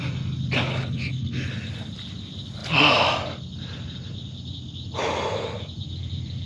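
Insects chirring steadily, with a man's two loud, breathy exhales about three and five seconds in, as he catches his breath in excitement.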